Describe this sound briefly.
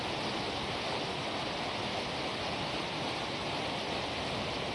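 River whitewater rushing steadily through a big rapid, a continuous, even noise of crashing, churning water.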